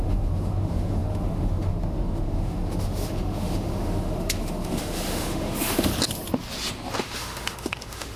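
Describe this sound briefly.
Steady low rumble of a moving vehicle.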